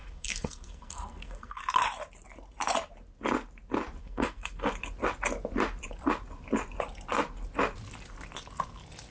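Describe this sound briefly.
Close-miked ASMR eating: a person biting and chewing food, a dense run of short crunchy, sticky clicks.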